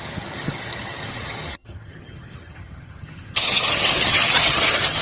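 Dry beech leaf litter rustling and crackling as a hand pushes through it around a porcino, loud from about two-thirds in. Before that there are only a few faint clicks.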